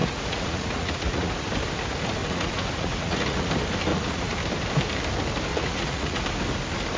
Sound effects > Natural elements and explosions
Rain hitting car
Light rain hits a car.
rain, weather